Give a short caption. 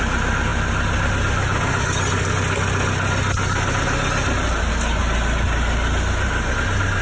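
1967 Land Rover Series IIA's 200Tdi four-cylinder turbodiesel idling steadily shortly after a cold start.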